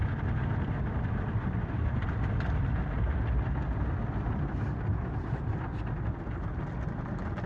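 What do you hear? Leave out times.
Belanger in-bay car wash heard from inside the car: a steady hiss of water spraying onto the windshield and body.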